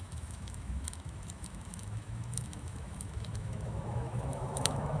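Small wood fire crackling with scattered pops as fatwood kindling catches at the base of a stake stove, growing louder about four seconds in as the flames take hold.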